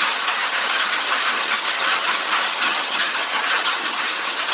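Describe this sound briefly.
Steady rain falling: an even hiss thick with the small taps of many drops.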